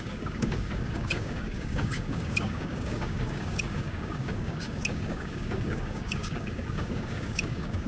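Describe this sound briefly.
A plastic pedal boat moving across a lake: steady wind rumble on the microphone and water sloshing against the hull.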